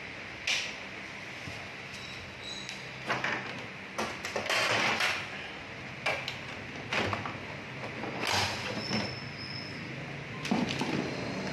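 Plastic clicks and knocks from a Sharp AR-6020D photocopier as its front cover and side door are opened and parts inside are handled: about a dozen separate sharp clicks, the loudest about four and eight seconds in.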